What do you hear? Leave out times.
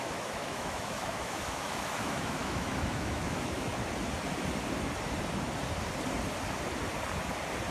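Ocean surf breaking and washing up the beach, a steady rush of water, with some wind rumbling on the microphone.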